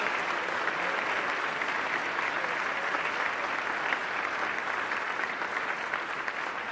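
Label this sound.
applause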